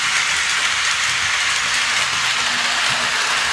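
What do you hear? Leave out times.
HO scale model freight train, led by a Walthers EMD SD70ACe locomotive, running on plastic-roadbed sectional track laid on a wooden floor: a steady clicking rattle of wheels and motor that swells and eases several times as the train comes round the loop past the microphone.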